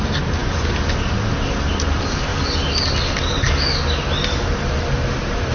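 Light plastic clicks from the flip-down front panel of a GT Sound GTX 1000 car stereo being lowered and handled, with one sharp click about three and a half seconds in, over a steady low hum. A few faint, short high chirps come in the middle.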